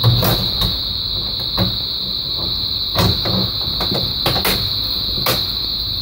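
Scattered light clicks and knocks, about eight, as hands press along the plastic frame and clips at the edge of an LED TV panel, over a steady faint high-pitched whine.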